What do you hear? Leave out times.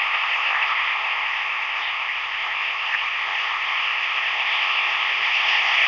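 Sea waves washing over a rocky, boulder-strewn shore.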